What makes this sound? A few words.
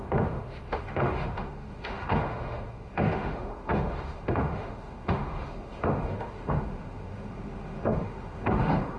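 covering iron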